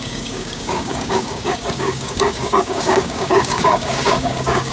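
German shepherd panting, a quick run of short even breaths that starts about half a second in.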